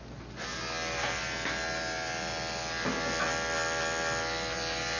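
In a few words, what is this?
hair clippers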